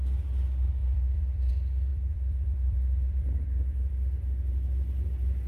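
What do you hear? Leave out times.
2005 Ford Mustang GT's 4.6-litre V8 idling steadily, a deep, even rumble.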